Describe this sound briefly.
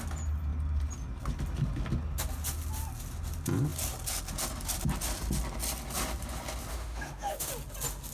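Dutch Shepherd puppies scrambling up a steep hanging board: many quick claw clicks and scratches on the board, with a few short high whimpers.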